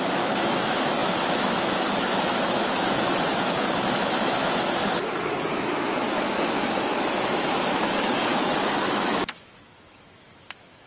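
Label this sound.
rushing water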